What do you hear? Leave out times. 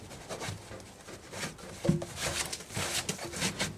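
Underseal being scraped by hand off the steel floor pan of a Rover P6, solvent-softened, in quick repeated strokes.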